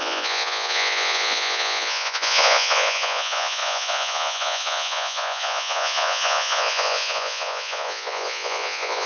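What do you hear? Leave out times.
Rapid drumming.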